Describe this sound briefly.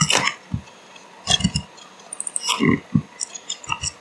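Computer keyboard keys and mouse buttons clicking in short clusters.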